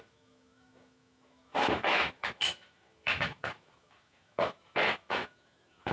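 Homemade spinning tops clashing in a paper floor arena: a string of sharp clacks and knocks in short clusters, the loudest about one and a half seconds in.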